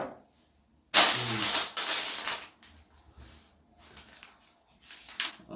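A craft-kit box and its paper and plastic packaging being opened and handled on a table. It starts with a sudden knock, and about a second in comes a long rustle lasting over a second. Soft scattered taps follow, with a short rustle near the end.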